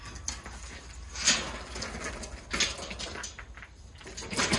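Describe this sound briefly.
Steel wire-mesh leek crate being pushed on its newly fitted caster wheels over a gritty yard: the cage rattles and clatters in irregular spells, with the wheels rumbling on the ground.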